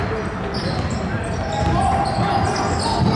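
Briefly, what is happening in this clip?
Basketball being dribbled and bounced on a wooden gym floor during play, with repeated knocks echoing in a large hall. Players' and spectators' voices call out over it.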